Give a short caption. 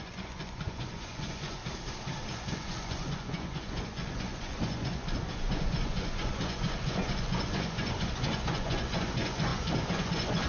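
Steam locomotive hauling a rake of coaches past at close range, with steam hissing and a run of clicks from the wheels.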